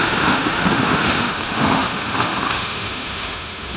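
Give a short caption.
A garden hose nozzle on its jet setting sprays water onto a campfire's hot embers, and the embers sizzle steadily as the fire is put out.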